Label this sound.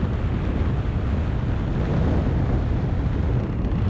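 wind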